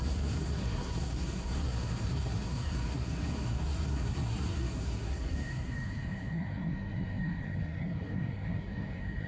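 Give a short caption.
Helicopter running.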